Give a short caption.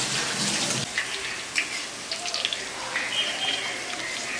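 Freshly dropped potol piyaji (pointed gourd and onion fritters) deep-frying in hot oil in an aluminium kadai: a steady, vigorous bubbling sizzle with frequent sharp crackles, and occasional scrapes as a spatula turns the fritters.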